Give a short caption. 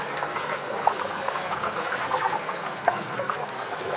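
Running water trickling and splashing steadily, with many small sharp plinks scattered through an even rush.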